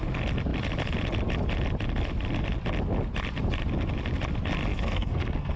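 Wind buffeting the microphone of a GoPro on a moving fixed-gear bicycle, with a rapid, uneven rattle from the bike rolling over the paving.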